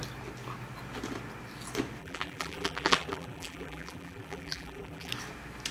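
A child chewing potato chips, with a few faint, sharp crunches.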